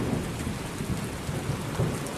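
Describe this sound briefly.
Thunderstorm.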